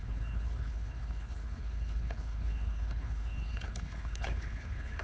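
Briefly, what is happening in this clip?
Street traffic.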